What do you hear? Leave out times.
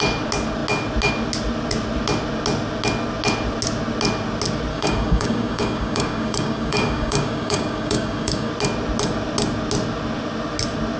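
Light hammer blows on a thin strip of hot metal laid over the edge of an anvil, with a short ring after each strike.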